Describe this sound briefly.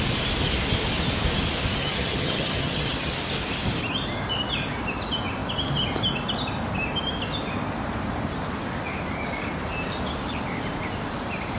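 Outdoor pond ambience: a steady noisy hiss with scattered short, high bird chirps and peeps throughout.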